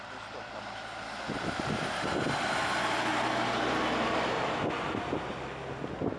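A vehicle passing by, its noise swelling to a peak about halfway through and then fading away. A few short knocks sound over it.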